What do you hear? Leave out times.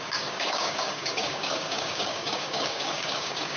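Gas wok burners hissing steadily while egg fried rice is stir-fried.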